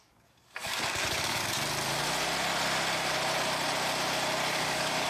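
Briggs & Stratton 375 lawn mower engine catching about half a second in, rising in speed and then running steadily. It now revs up properly because the bent bracket that tensions its throttle spring has been straightened.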